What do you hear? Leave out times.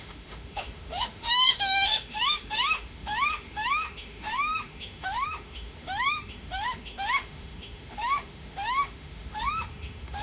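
Juvenile Australian magpie begging to be fed.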